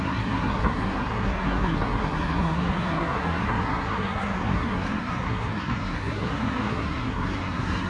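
Steady roadside traffic noise, with the low hum of vehicle engines running close by.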